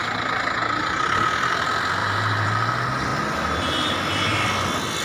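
Steady vehicle engine and road noise, with a truck passing close alongside about halfway through, its low engine hum swelling as it goes by.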